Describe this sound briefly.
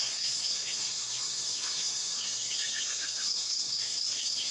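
A steady high insect drone.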